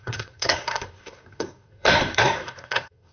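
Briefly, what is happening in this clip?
Kitchen tap running onto hands and a cherry tomato in a stainless steel sink as the tomato is rinsed.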